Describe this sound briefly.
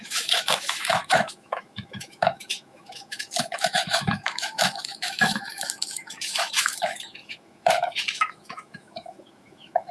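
Small knife slicing fresh green chillies on a wooden cutting board: irregular crisp cuts and light taps of the blade on the board.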